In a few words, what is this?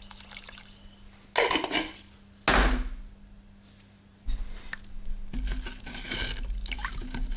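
water tap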